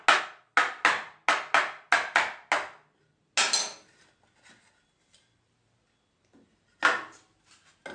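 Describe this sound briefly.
A run of sharp wooden knocks as the joint pieces are handled and knocked apart.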